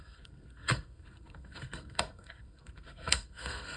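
Plastic-sleeved photocards clicking and tapping as a stack is pushed into a tight-fitting cardboard box, with a few sharp clicks, the loudest about three seconds in.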